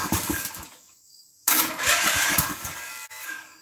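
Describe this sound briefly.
The log splitter's 15.5-horsepower engine is started with its key: five short bursts of cranking and firing with pauses between them.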